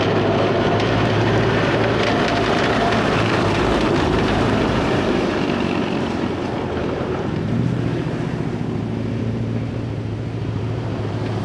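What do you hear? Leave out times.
Diesel engines and tyres of heavy military vehicles driving past in a convoy: a wheeled Piranha 5 armored vehicle.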